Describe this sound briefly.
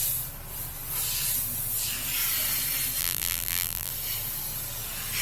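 Omni 3000 airbrush spraying pink paint: a hiss of air and paint that comes in long and short stretches as starbursts are sprayed.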